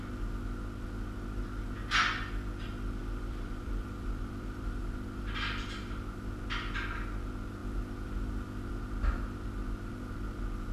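Short, irregular metal clinks and scrapes of hand tools and bolts on the steel rail frame of a bolt-together chainsaw sawmill under assembly, five or so spread a few seconds apart, the loudest about two and a half seconds in. A steady low hum runs underneath.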